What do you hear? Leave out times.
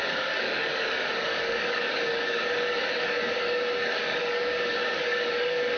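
Locomotive differential gearbox running on an electric-motor test rig.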